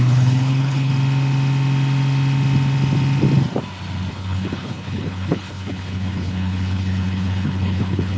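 Komatsu PC200 hydraulic excavator's diesel engine running steadily, then dropping to a lower, quieter speed about three and a half seconds in. A few light knocks follow.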